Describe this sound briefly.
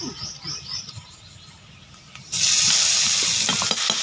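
Chopped garlic and sliced onion frying in hot oil in an iron kadai.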